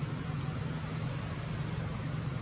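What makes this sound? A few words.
vehicle engine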